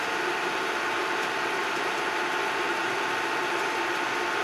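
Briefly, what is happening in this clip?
Tractor engine and drivetrain running at a steady road speed, heard from inside the cab, with an even mechanical whine over the engine noise.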